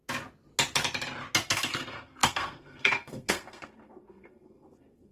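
Wooden ball clattering down a wooden zigzag ramp toy: a quick run of sharp knocks for about three seconds, then fainter rolling and rattling through plastic marble-run track.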